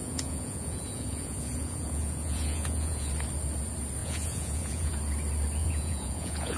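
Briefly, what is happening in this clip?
Insects chirring in the vegetation: a steady, high-pitched drone, with a few faint ticks.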